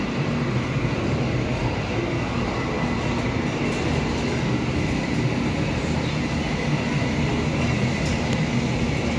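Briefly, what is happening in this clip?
Ribbon-type dough mixer with a 3 hp motor running empty, its ribbon agitator turning in the stainless steel trough.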